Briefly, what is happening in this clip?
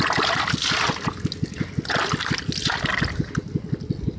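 Muddy water sloshing and squelching in a flooded hole in a mud bank as hands grope and grip a fish inside it, with several louder bursts of splashing.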